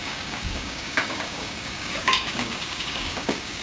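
Food sizzling steadily in a frying pan on the stove, with a few sharp clicks. The loudest click comes a little past halfway.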